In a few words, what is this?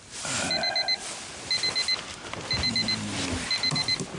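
alarm clock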